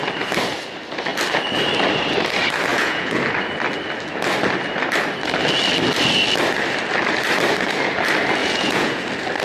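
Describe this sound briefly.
Fireworks and firecrackers going off without a break: a dense crackle of bangs near and far.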